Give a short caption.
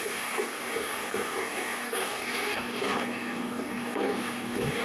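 Wooden spoon stirring ground meat in a frying pan.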